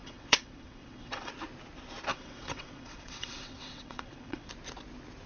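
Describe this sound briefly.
Pokémon trading cards handled by hand: scattered light clicks and taps of card stock.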